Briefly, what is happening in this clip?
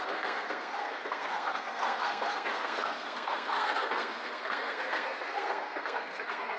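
Freight train of covered hopper cars rolling past, wheels clacking over rail joints with a few sharper knocks.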